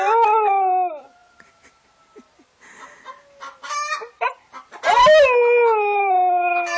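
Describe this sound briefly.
Siberian husky howling in long, drawn-out wails that fall in pitch, answered by chickens clucking in short calls in the gaps between.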